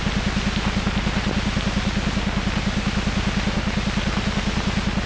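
Steady low pulsing hum, about eight pulses a second, over a bed of hiss: the background noise of an old film soundtrack.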